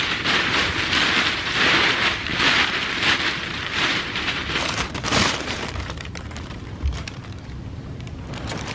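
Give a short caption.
Tissue paper rustling and crinkling as it is handled and stuffed into a canvas tote bag.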